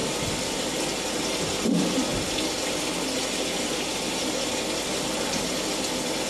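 Steady hiss of falling rain. There is one brief low thump about one and a half seconds in.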